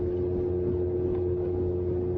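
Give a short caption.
Small boat's outboard motor running at a steady cruising speed, a constant hum with a steady tone on top.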